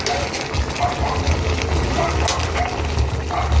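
Broth bubbling and sizzling in the pan around a whole chicken and small potatoes, over a low steady hum, with a single click about two and a half seconds in.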